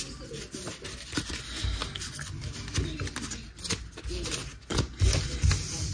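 Pokémon trading cards being handled and sorted through by hand: light rustling and clicking of card against card, with a few soft knocks in the last couple of seconds.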